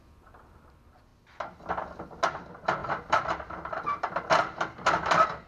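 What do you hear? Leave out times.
Steel parts of a go-kart frame's steering column and linkage being worked loose by hand.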